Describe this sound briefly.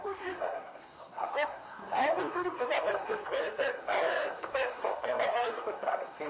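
Speech: a man talking continuously over a telephone line.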